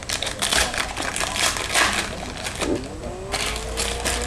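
Foil trading-card pack wrappers being torn open and crinkled by hand, an irregular run of sharp crackles, with the cards inside being handled.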